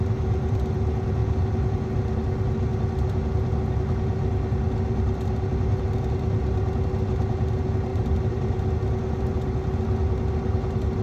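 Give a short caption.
Cummins ISX diesel engine of a 2014 Motor Coach Industries D4500CT coach running steadily: a deep rumble with a constant whine-like tone over it and no change in speed.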